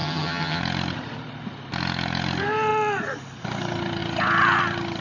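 Tractor engine running steadily, with a brief rising-and-falling pitched call about two and a half seconds in and a short louder rush about four and a half seconds in; it cuts off suddenly at the end.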